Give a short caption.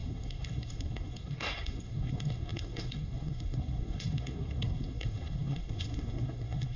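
Campfire crackling.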